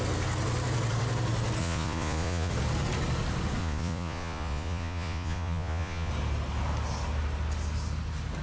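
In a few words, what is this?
road traffic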